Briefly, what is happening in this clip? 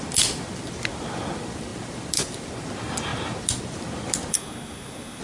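Lock pick and tension wrench working the wafers of an old Yale wafer padlock: a dozen or so sharp metallic clicks at irregular intervals as the wafers are raked and set.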